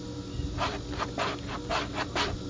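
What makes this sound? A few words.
wire brush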